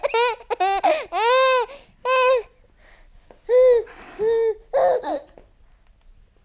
Speech > Solo speech
Baby daughter laughing
my baby daughter laughting at 11 months. Recorded with Tascam H5
laughing, laugh, child, happy, infant